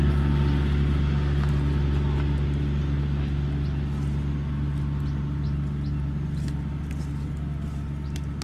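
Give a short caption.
Sharp clicks and cracks of dry sticks being handled and laid into a stone hearth.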